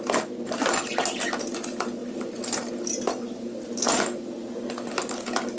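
Buzzbait fishing lures being rummaged for and handled, giving scattered sharp clicks and small metallic clinks, with a louder clack about three and a half seconds in.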